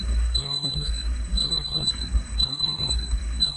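Instant Pot electric pressure cooker beeping: a high-pitched single-tone beep repeating about once a second, four times.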